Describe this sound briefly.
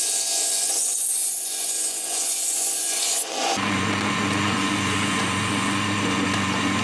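A turning tool cutting a spinning wooden blank on a lathe, a continuous scraping of shavings coming off the wood.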